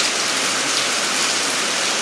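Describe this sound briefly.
A steady hiss, with several light clicks and taps of steel laminations as they are worked loose from a small transformer core by hand and with a knife.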